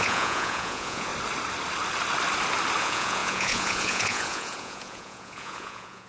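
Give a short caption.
Rushing noise like surf, swelling and ebbing in slow waves.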